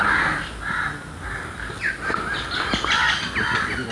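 Crows cawing over and over, about two calls a second, with a few sharp clicks in between.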